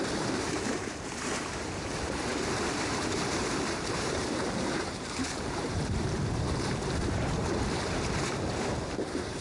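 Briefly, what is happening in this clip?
Wind gusting across the microphone: a loud, uneven rush that swells and eases, with a couple of brief clicks along the way.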